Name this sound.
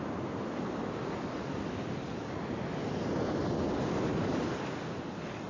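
surf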